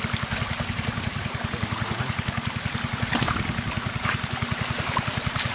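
Shallow floodwater rushing and splashing over flattened grass and around a woven bamboo basket, with a few faint clicks and splashes. Under it runs a steady, evenly pulsing low hum.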